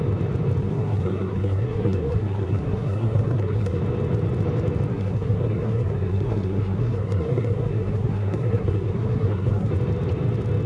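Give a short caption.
Airliner cabin noise on final approach: the steady low rumble of the turbofan engines and rushing air, with a faint steady tone above it.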